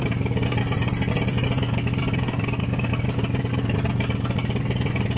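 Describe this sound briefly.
Engine on a bagang fishing boat running steadily with an even, unchanging hum.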